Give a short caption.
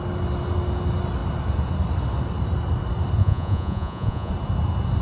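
Outdoor night ambience during a lightning storm: a steady low rumble.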